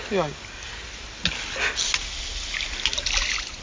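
Water sloshing and dripping as a landing net with a freshly caught fish is lifted out of a pond, with three sharp knocks about a second apart.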